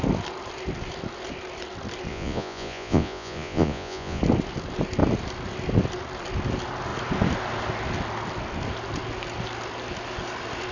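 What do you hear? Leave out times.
Wheels rolling along an asphalt road.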